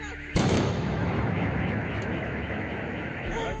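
A single loud explosion about half a second in, its sound fading slowly over the next three seconds or so.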